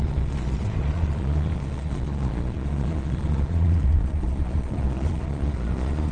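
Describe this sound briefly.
A car's engine runs at driving speed, with tyre and road noise, heard from inside the car.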